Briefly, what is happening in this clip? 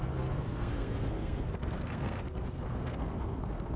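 Straight-piped Polaris RZR 1000 Turbo running hard over sand dunes, heard from on board with wind buffeting the microphone.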